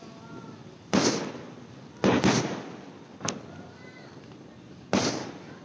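Aerial fireworks bursting in the distance: about five booms, each trailing off in an echo, one of them a sharper crack in the middle.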